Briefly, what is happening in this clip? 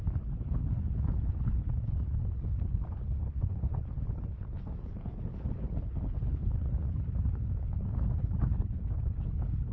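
Wind buffeting the microphone of a camera hanging from a parasail high above the sea: a steady low rumble that swells and eases.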